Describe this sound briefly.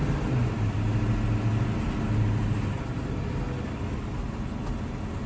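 A car's engine and tyre noise heard from inside the cabin while driving.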